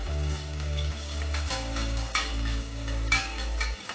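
Chopped onions and garlic sizzling in hot oil in a stainless steel pot while being stirred, with a metal spatula scraping against the pot a few times.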